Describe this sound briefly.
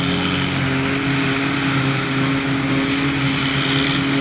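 Claas Jaguar self-propelled forage harvester chopping grass under load: a steady engine drone with a dense rush from the chopper and crop blower.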